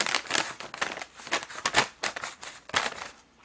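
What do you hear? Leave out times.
A person eating jjajang noodles and kimchi: chopsticks and a spoon clicking and scraping against plates and a pan, mixed with wet chewing and slurping.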